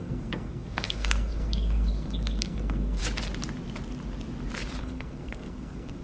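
Cake batter being piped from a piping bag into a silicone loaf mold on a metal baking tray: a few short rustles and squishes of the bag and batter over a low steady hum.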